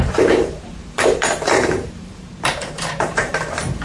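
RCBS single-stage reloading press decapping fired .338 Lapua Magnum brass: several sharp clicks and knocks from the press and the brass cases, in a few clusters about a second apart.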